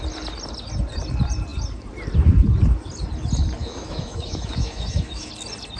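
Small birds chirping faintly over irregular low rumbling, which is loudest about two to two and a half seconds in.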